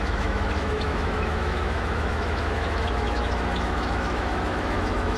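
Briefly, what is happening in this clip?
Boat engine running steadily, a deep, unbroken drone.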